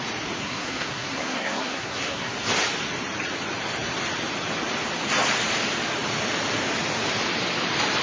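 Fast-flowing muddy floodwater rushing steadily, as a loud even wash of noise, with two brief louder swells about two and a half and five seconds in.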